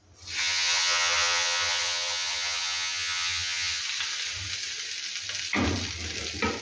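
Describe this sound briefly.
Hot cumin-and-garlic tadka oil poured onto yogurt kadhi, sizzling loudly the moment it hits, the hiss slowly dying down.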